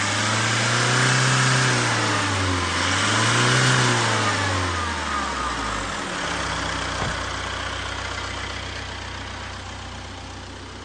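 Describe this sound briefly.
Isuzu Elf light truck's engine being revved in a series of throttle blips.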